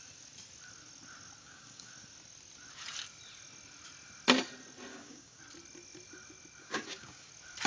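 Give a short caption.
Wooden spoon and tongs clicking and scraping in a skillet over a small wood-burning stove.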